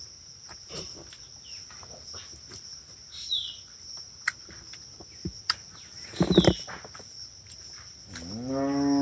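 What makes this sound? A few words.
cow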